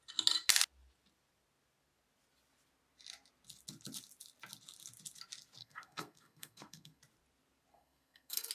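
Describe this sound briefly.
Scattered sharp clicks and taps of small metal parts and hand tools being handled at a workbench.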